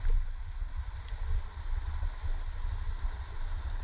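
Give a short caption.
Wind rumbling on the microphone of a hand-held camera, a loud fluttering low rumble, over an even hiss and a few faint clicks.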